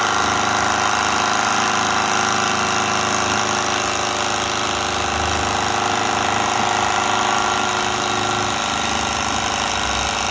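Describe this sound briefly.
Bohm HB14 twin-cylinder Stirling model engine running steadily, its many linkages and ball-bearing joints making a fast, busy sewing-machine sound.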